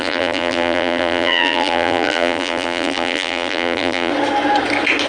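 Domestic cat meowing, one falling meow about a second in and a fainter one near the end, over many small clicks from the cats eating wet food out of a plastic feeding tray.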